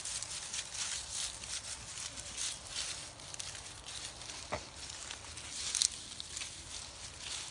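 Irregular rustling and crunching of dry fallen leaves and grass underfoot, with a sharp click about four and a half seconds in.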